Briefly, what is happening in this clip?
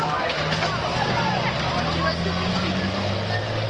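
Several school bus engines running and revving together in a demolition derby, their pitch climbing and falling over and over as the buses push and ram each other.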